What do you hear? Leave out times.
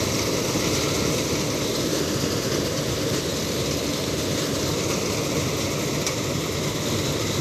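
Combine harvester running fully engaged while it cuts the crop: a loud, steady drone of its engine and threshing machinery, unchanging throughout.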